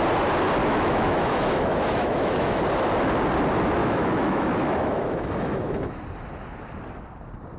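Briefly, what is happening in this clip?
Heavy wind buffeting on the microphone of an action camera mounted outside a moving car, mixed with road noise.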